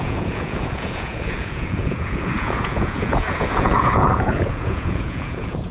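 Wind buffeting a camera microphone held at the water's surface, mixed with choppy waves sloshing. About three and a half seconds in, a kiteboard passes close and its spray hisses briefly.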